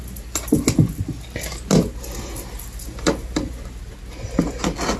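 Soft, scattered knocks and taps of pieces of fresh ginger root being handled and dropped into a glass mason jar. The loudest knock comes about two seconds in.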